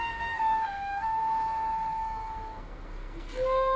Beitou Hot Springs Museum, Taipei City - flute